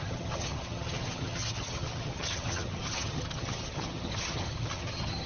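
Footsteps of people walking over dry grass and fallen leaves on a woodland path, the steps landing irregularly.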